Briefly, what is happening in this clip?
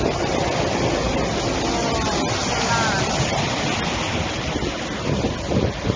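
Wind buffeting the microphone over the rumble of vehicles on a wet road.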